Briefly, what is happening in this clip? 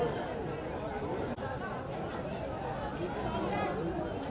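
Crowd chatter: many people talking over one another in a steady babble of overlapping voices.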